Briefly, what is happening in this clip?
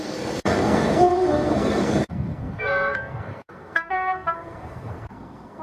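A rapid run of British train horns from different trains, spliced one after another: short two-tone and single-tone blasts, each cut off abruptly and replaced by the next.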